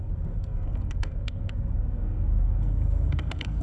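Low steady rumble with several sharp clicks and crackles from a plastic squeeze bottle of dye being handled and squeezed, in two clusters, about a second in and again near the end.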